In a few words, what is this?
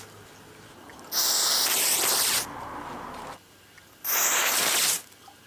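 igniter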